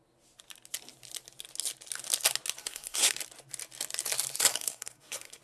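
Foil wrapper of a Panini Prizm World Cup hobby pack crinkling and tearing in the hands as it is opened. A dense run of crackles grows louder about two seconds in.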